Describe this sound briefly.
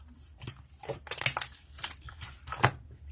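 Hands kneading and stretching a glossy blue slime, which gives off irregular sticky clicks and pops.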